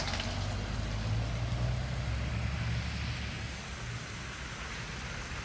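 Low engine rumble of a motor vehicle close by. It grows louder over the first couple of seconds and then eases off toward the end.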